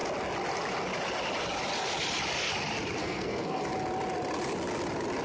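Mascletà firecrackers (masclets) and aerial bangers exploding in a dense, unbroken barrage, the bangs so close together that they merge into one steady, loud din.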